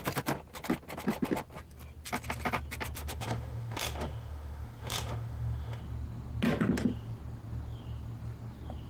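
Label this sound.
ratchet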